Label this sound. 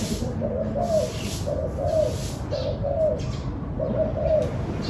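dove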